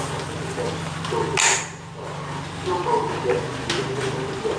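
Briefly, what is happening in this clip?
Gear selector and shafts of a small three-speed reduction gearbox with a built-in hydraulic dump pump being worked by hand: about ten sharp metallic clicks and clunks at irregular intervals as it is shifted.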